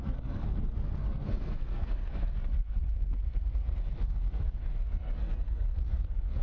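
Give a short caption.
Steady road and wind noise of a car driving at highway speed, heard from inside the car, with a deep low rumble.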